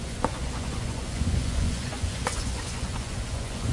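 Wind on the microphone, a low steady rumble, with a couple of faint clicks about half a second in and again about two and a half seconds in.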